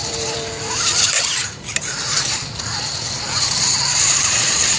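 Homemade radio-controlled 4x4 truck's small electric motors and gears whirring as it drives over grass and leaves, in spurts as the throttle is worked, with the whine swelling about a second in and again over the last second and a half.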